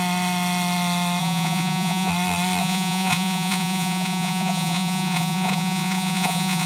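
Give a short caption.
Freshly rebuilt Stihl MS460 two-stroke chainsaw running at high speed while cutting through a log.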